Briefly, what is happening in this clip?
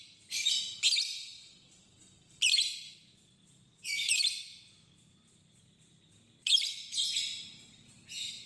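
Lovebird calling.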